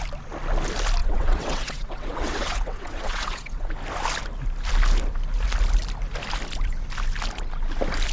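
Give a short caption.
Gumboots wading through shallow floodwater.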